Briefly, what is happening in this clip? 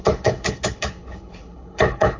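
Knife chopping celery on a wooden butcher-block board.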